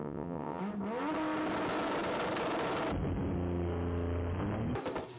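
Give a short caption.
Mazda RX-7 FD with a 20B three-rotor rotary engine making a drag-strip pass. The engine is revved up and down several times in quick succession.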